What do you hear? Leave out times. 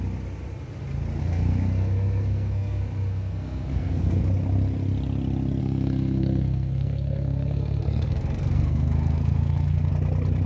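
Abra water taxi's diesel engine running under way.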